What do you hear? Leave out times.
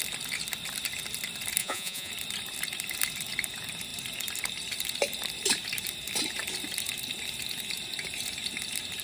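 Steady hiss of cooking on a portable gas stove, with scattered clicks of brass utensils being handled.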